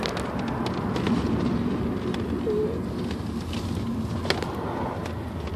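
Steady road and engine noise inside a slowly moving car, with a few light clicks and knocks and one brief soft rising-and-falling note about halfway through.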